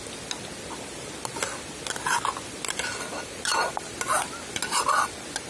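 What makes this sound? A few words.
ladle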